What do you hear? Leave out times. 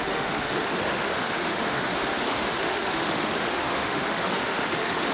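Fast, shallow freestone river rushing steadily over rocks: pocket water running close around the angler.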